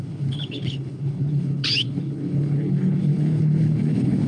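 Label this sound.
canary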